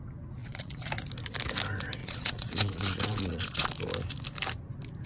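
Foil wrapper of a trading card pack crinkling and tearing as it is ripped open by hand, a dense run of crackles starting about half a second in.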